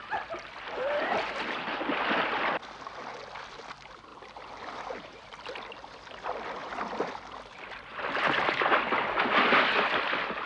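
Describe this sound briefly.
Sea water sloshing and splashing around a small rowing boat.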